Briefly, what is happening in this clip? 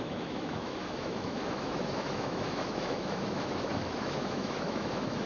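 Fishing boat under way: steady wind buffeting the microphone and water rushing past the hull, with a low engine drone underneath.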